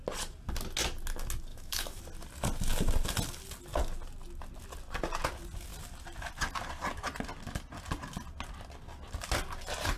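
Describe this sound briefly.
Trading card packs and their box being handled: foil pack wrappers crinkling and packaging tearing in irregular bursts.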